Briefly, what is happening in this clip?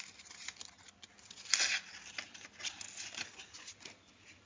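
Paper recharge vouchers being spread and shuffled by hand across a floor: faint, scattered rustles, slides and light flicks of card on card and on the floor.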